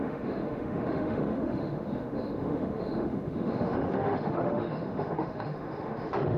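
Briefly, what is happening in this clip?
A car running steadily.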